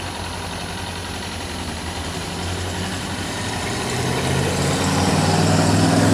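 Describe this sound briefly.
Sport motorcycle engine running at low speed in town traffic, its pitch rising as it pulls away a couple of times.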